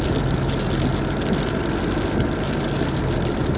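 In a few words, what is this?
car interior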